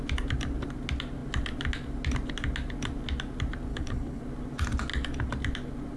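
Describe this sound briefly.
Fast typing on an NK65 Entry Edition mechanical keyboard fitted with lubed and filmed Durock L2 linear switches.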